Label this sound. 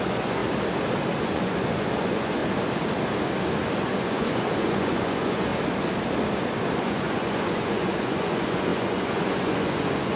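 river rapids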